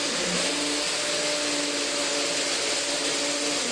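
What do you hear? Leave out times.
Foster FK 38-21 21V cordless drill running with its bit pressed against a painted wall, a motor whine over a gritty grinding hiss.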